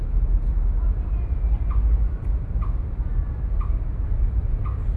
Hot and humid afternoon, Sony PCM D50 + Soundman OKM II